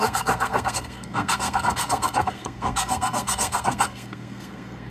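A coin scraping the latex coating off a scratch-off lottery ticket in rapid back-and-forth strokes. It comes in three runs, with short pauses between them, and stops about four seconds in.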